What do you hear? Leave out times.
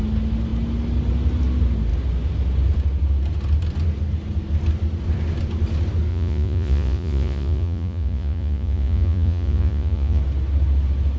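Scania N230UD double-decker bus heard from inside the saloon: its Euro 4 Scania DC9 diesel engine, driving through a ZF Ecomat 5HP500 automatic gearbox, runs with a heavy steady rumble. The engine note climbs in pitch several times as the bus accelerates through the gears.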